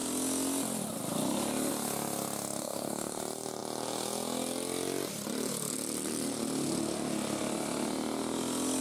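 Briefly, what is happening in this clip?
A 5 hp Briggs & Stratton single-cylinder go-kart engine running hard, lap after lap.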